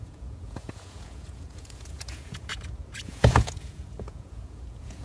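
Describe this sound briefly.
Racing boot working a car's accelerator pedal: a handful of irregular soft knocks and taps from the sole against the pedal and floor.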